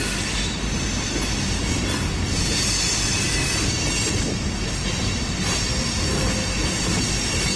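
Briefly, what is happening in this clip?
Freight train cars rolling by, a steady rumble of steel wheels on rail with high-pitched wheel squeal coming and going throughout.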